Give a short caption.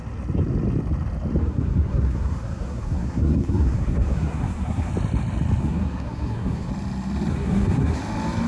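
The DA-200 four-cylinder boxer gas engine of a 40%-scale Extra 330 LX model airplane is opened up for the takeoff roll.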